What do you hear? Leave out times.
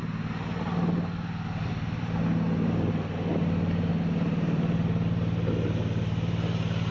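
Craftsman GT6000 garden tractor's engine running steadily as the tractor drives and pushes snow with its front plow blade.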